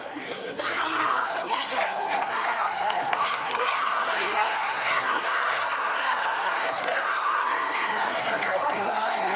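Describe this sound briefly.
Many voices shouting and calling out over one another at a rugby sevens match, with some long drawn-out calls among them.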